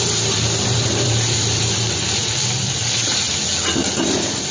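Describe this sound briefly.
Fish pieces sizzling in hot oil in a kadai, fried until red and crisp.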